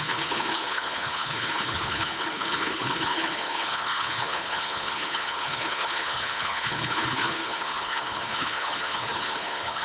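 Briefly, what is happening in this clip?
Electric hand mixer running steadily at a constant pitch, its beaters whipping chilled whipped cream and powdered milk into mousse in a plastic tub.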